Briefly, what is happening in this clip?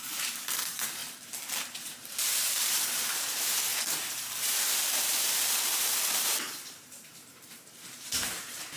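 Napa cabbages being trimmed by hand: outer leaves snapped and torn off the heads in crisp, irregular cracks, with rustling of leaves and plastic sheeting.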